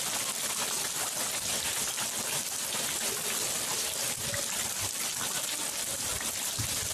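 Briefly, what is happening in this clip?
Steady rain falling on a concrete slab and into standing floodwater: a dense, even hiss of drops splashing on water and wet stone.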